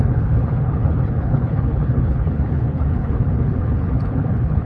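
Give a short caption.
Car cabin noise while driving at road speed: a steady low rumble of tyres, engine and wind heard from inside the moving car.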